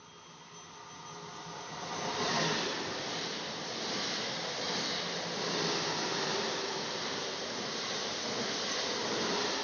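Two coupled Alstom Coradia Stream "Pop" electric multiple units passing through a station at speed: a loud rush of wheels on rail and air, rising to its loudest about two and a half seconds in and staying loud, with a thin steady high whine running through it.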